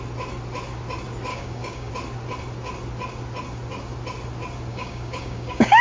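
Steady, even ticking like a clock, about three ticks a second, over a low hum. About five and a half seconds in, a short, loud, high vocal sound rises and falls in pitch.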